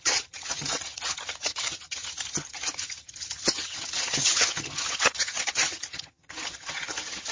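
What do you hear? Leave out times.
A thin plastic bag crinkling and crumpling as it is pulled off a refrigerant can and balled up in the hands, with irregular crackling and a few short breaks.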